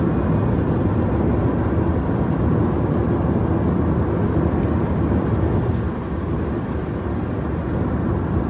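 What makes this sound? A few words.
car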